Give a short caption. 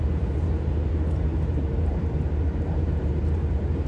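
Steady low drone of a car's engine and tyre noise heard inside the cabin while driving, with a few faint ticks.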